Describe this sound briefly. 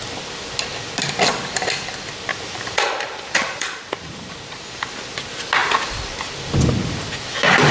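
Small metal hardware being handled: scattered clicks, clinks and short scrapes as an aluminium strap clamp and its bolt and nut are fitted around a plastic coolant overflow bottle.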